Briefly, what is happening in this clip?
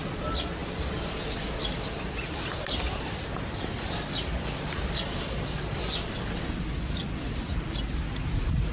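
Birds chirping in the background over the light scraping of a carrot being shredded into strips with a hand shredder.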